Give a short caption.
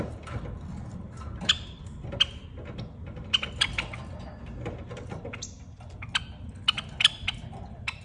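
Java sparrows in a cage pecking at bok choy leaves, with short chirps and sharp clicks scattered irregularly.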